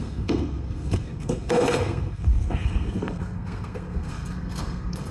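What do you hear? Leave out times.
Several sharp knocks and clicks over a quiet background.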